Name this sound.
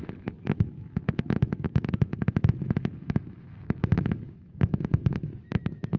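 fireworks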